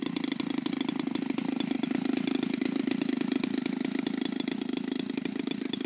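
A small engine running steadily at a constant speed, a fast even stream of firing pulses.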